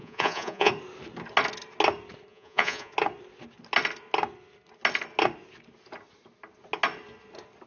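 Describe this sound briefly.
Hand ratchet clicking in repeated back-and-forth strokes, with small metal tool clinks, as a loosened nut on a car's rear anti-roll bar link is run off.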